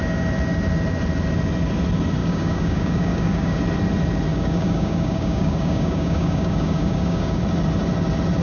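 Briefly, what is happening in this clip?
Helicopter in steady flight heard from inside the cabin: an unchanging drone of engine and rotor noise, with a low steady hum and a few higher steady whining tones over a rushing noise.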